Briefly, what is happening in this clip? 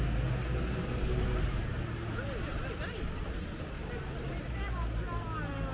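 Busy city street.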